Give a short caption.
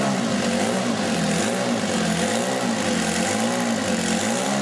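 A 1985 Ferrari 156/85 Formula 1 car's 1.5-litre twin-turbo V6 running at low revs.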